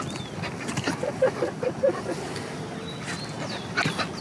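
A quick run of about six short low animal calls in just over a second, followed about four seconds in by a single sharp knock.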